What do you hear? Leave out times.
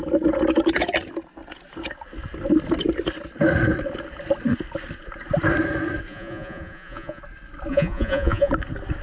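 Muffled underwater sound of water and gurgling bubbles, broken by many irregular clicks and knocks from handling a speared amberjack on the spear shaft, over a faint steady hum.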